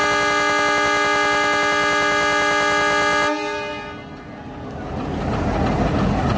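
Air horn of a WDM-3A diesel locomotive sounding one long steady blast that stops a little over halfway through; the diesel engine's running sound then swells back up.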